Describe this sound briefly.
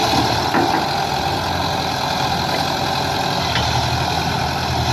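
Kobelco SK120 hydraulic excavator's diesel engine running steadily as it digs and piles wet mud.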